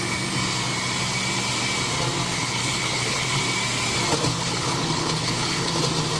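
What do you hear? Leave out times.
Oster countertop blender motor running at speed, churning a thick mix of onion, scallion, peppers, seasoning and vinegar into a jerk marinade.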